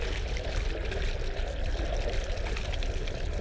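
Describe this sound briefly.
Churning prop wash behind a motorboat heard underwater: a dense rush of water and bubbles over a steady low hum from the boat's propeller and motor, muffled through a waterproof camera housing.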